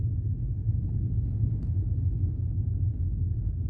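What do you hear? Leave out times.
A vehicle driving along an unpaved dirt road: a steady low rumble of tyres, engine and wind, with a few faint clicks scattered through it.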